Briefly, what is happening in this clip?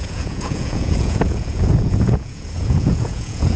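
Mountain bike descending fast over snow: heavy wind buffeting on the microphone over the tyres running on snow, with a few sharp clicks and knocks from the bike.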